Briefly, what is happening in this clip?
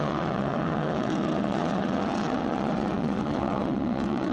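F-22 Raptor's twin afterburning turbofan engines: a loud, steady jet roar from the fighter in flight.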